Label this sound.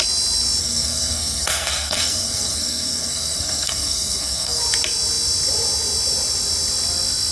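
air rifle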